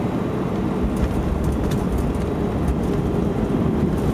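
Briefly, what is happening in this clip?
Cabin noise of an Airbus A319 on its landing rollout.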